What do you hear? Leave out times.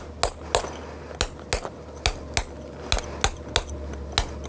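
Hand carving of tezontle, the porous volcanic stone.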